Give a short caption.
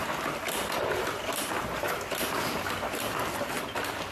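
Irregular clicks and knocks from handling a dirt bike's front fork and wheel.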